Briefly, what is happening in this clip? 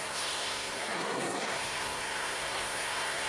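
Handheld gas torch hissing steadily as its flame plays on a cut-open lithium battery.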